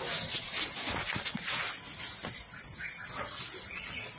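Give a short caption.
Steady high-pitched chirring of insects.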